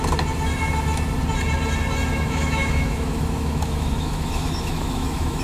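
Doosan crawler excavator's diesel engine running steadily under load as the machine moves with a concrete pipe slung from its bucket, with a higher steady whine over it that stops about two and a half seconds in. A few light knocks come near the start.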